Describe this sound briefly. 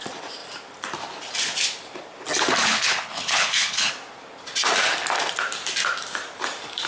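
Small Shiba Inu's claws and paws clicking and scrabbling on a wooden floor as she rears up on her hind legs and drops back down. The clicks come in irregular flurries with short pauses between them.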